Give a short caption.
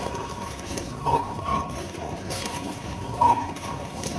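Supermarket checkout register's barcode scanner beeping as items are scanned.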